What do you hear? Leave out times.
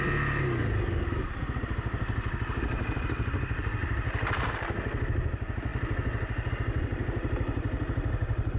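Honda CRF250 Rally's single-cylinder four-stroke engine being ridden slowly over a rocky dirt trail, its note rising and falling with the throttle, with rattles from the bike.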